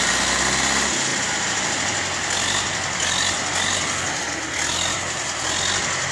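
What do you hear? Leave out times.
U-650 farm tractor's four-cylinder diesel engine running with a steady clatter as the tractor drives close by.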